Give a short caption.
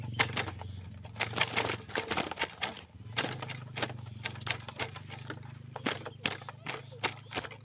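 A trapped wild quail fluttering and beating its wings against the wire of a small cage trap.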